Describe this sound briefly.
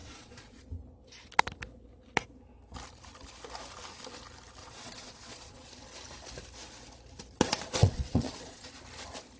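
Plastic wrapping around a bicycle frame crinkling and tearing as it is worked out of a cardboard box, with scattered knocks and scrapes.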